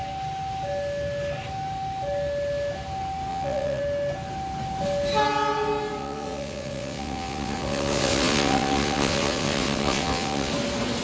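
Two CC 206 diesel-electric locomotives approach and pass, running under the steady rumble of their engines. They sound the horn in one blast of about a second around five seconds in, and the rumble and wheel noise grow louder as they go by. A two-tone warning alarm alternates high and low about once a second throughout.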